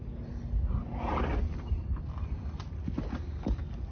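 A horse blowing out a long breath about a second in, followed by a few light knocks and one sharp click near the end.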